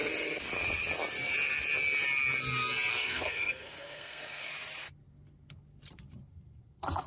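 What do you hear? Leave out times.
Angle grinder's cut-off disc grinding into a rusted steel bearing's outer race, a loud, steady, high-pitched screech.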